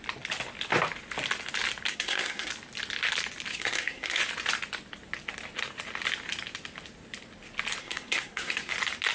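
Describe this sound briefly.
Crinkly plastic wrapper of a tube-shaped Bourbon Petit snack packet being crumpled and torn open by hand, in irregular spurts.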